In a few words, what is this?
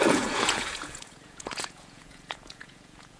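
fish splash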